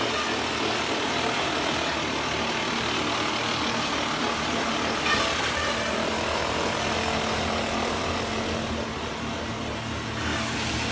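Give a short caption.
DT1-14 rock drilling rig running: a loud, steady, harsh mechanical noise that swells briefly a few times.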